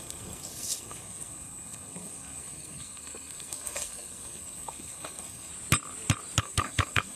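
A low rumbling background, then near the end a quick run of about eight sharp knocks, typical of a large steel lid and a heavy cooking pot being knocked and set down.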